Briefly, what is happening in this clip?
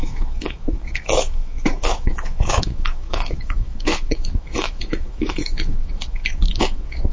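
Close-miked chewing of a banh mi: the crispy baguette crust crunches with each bite and chew in a quick, irregular run of crackles.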